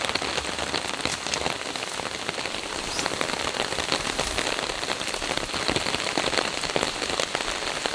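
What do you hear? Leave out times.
Steady rain pattering on a camping tarp, a dense even crackle.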